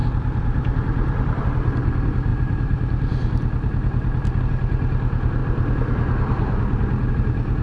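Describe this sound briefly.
Kawasaki Versys 650's parallel-twin engine running at low, steady revs, heard from the rider's seat.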